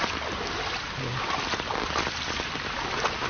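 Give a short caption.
Rain falling on floodwater and wet grass, with irregular splashes of footsteps wading through shallow floodwater.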